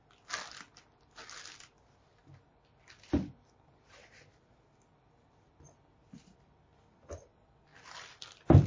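Plastic wrapping crinkling and a fabric carry bag rustling as a wrapped tripod is handled, in short scattered bursts. Two dull thumps stand out, one about a third of the way in and a louder one near the end.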